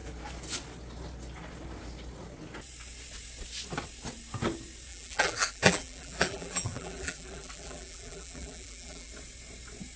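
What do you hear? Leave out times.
Sponge scrubbing and wiping a stainless steel sink, with scattered knocks and clunks on the steel.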